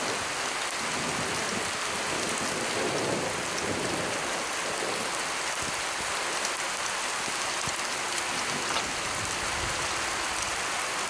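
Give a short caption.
Steady rain falling on wet pavement during a thunderstorm.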